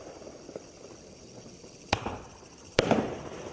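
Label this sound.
firework cake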